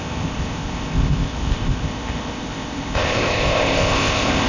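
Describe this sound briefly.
A car creeping slowly over asphalt with its engine running, a low rumble that grows louder.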